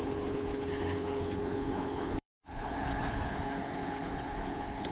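Steady engine hum, cut off for a moment about halfway through, with its pitch changed after the break. A faint click near the end.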